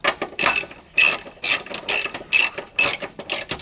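Hand ratchet clicking in short bursts, about two to three a second, as bolts are run up into threaded holes in a car's chassis.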